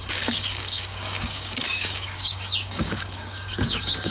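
Birds chirping in short high calls while packaging is handled by hand: a plastic bag of small hardware rustles, with light knocks of cardboard and plastic parts. About two seconds in comes one sharp click with a brief ring, the loudest sound.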